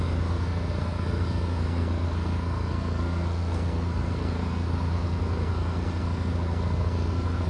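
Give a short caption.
Large diesel engine running steadily at constant speed, a deep unbroken drone, typical of the concrete pump truck and mixer trucks on a concrete pour.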